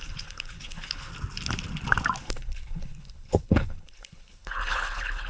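Water sloshing and splashing close to the microphone, with scattered knocks and thumps.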